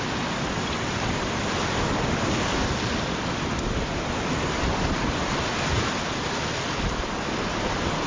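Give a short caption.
Whitewater rapids rushing and churning around a canoe running through them.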